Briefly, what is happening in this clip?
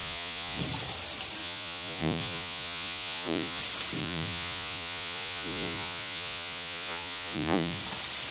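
Cubed potatoes frying in butter in an aluminium kadhai, a steady sizzle, with a few soft knocks scattered through it.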